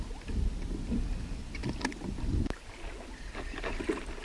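Low wind rumble on the microphone with a few small knocks and rustles as fishing tackle and a caught fish are handled on a plastic kayak.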